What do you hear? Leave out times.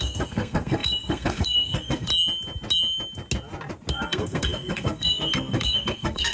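Hand hammer striking a red-hot blade on a steel anvil in a quick run of blows, many of them leaving a short high metallic ring.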